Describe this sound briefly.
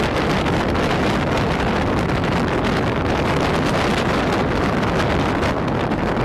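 Wind buffeting the microphone held at the window of a moving train: a loud, steady rush that drowns the train's own running sound.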